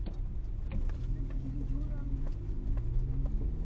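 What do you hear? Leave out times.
Toyota Rush driving on a rough, unlit village road, heard from inside the cabin: a heavy, steady low rumble of engine and tyres.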